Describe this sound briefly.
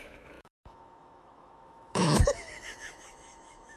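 A ball rolling and rattling round a plastic circular track cat toy as a cat bats at it, in runs with sharp knocks where the paw strikes.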